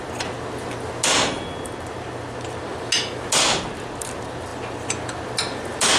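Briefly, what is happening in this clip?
Hand hammer striking a steel punch or chisel held against a railroad spike clamped in a vise, as the smith works the face of a lion-head spike knife. The strikes are sharp metallic blows in irregular groups of one to four, some leaving a short high ring.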